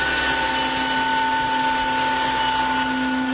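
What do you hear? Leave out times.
Diesel engine of a 1996 Volvo WX64 garbage truck held at steady high revs.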